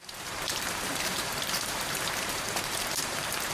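Rain falling on a shallow puddle, a faint steady patter with a few louder single drops, fading in from silence at the start.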